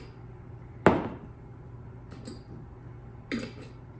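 Spice jar handled over a pot of sauce: a couple of clicks and one sharp knock about a second in, with a steady low hum underneath.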